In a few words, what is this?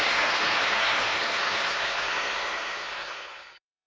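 audience applause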